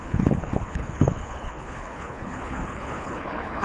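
Outdoor street background: a steady hum of traffic, with a few short low rumbles of wind buffeting the camera's microphone in the first second and a half.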